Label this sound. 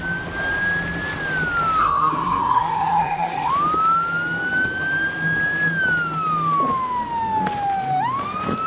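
siren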